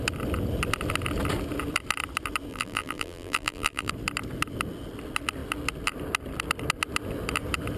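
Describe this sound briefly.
Chest-mounted action camera rattling and knocking in its mount, a rapid, uneven run of clicks, over the steady rumble of wind and mountain-bike tyres on a dirt trail descent.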